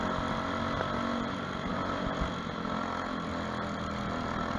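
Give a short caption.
Onboard sound of a Briggs & Stratton LO 206 four-stroke kart engine running at racing speed. Its pitch repeatedly rises and falls as the kart accelerates and backs off around the oval.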